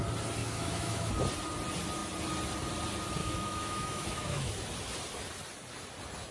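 Workboat's engine running under way with water rushing along the hull, a steady whine riding on it; about two-thirds of the way in the engine eases off and the boat slows, leaving mostly the wash of water.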